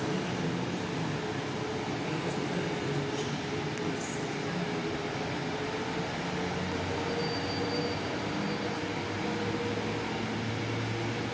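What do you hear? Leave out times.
Electric locomotive moving through a railway station.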